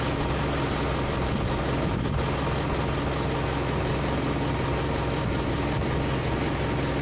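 An engine running steadily off-screen: a low, even drone with a faint steady higher tone over it.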